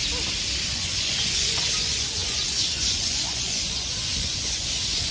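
A flock of birds chattering together as they settle to roost in a tree, a dense, steady wash of calls, over a low background rumble.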